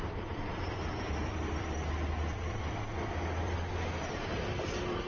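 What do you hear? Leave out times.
A heavy vehicle's engine running steadily, with a strong low drone and a dense noisy texture.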